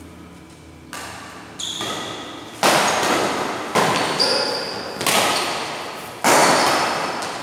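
Badminton rackets striking a shuttlecock in a rally: a string of sharp smacks about one a second, faint at first and louder from about two and a half seconds in, each ringing out in the hall's echo.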